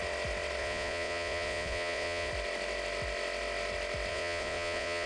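A Black & Decker Air Station portable electric tyre inflator running steadily as it pumps air into a low car tyre, bringing it up from 2.3 to 2.4 bar.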